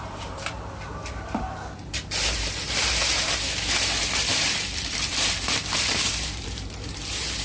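Packaging rustling and crinkling as items are handled out of the kettle's box, with a few light clicks and knocks in the first two seconds.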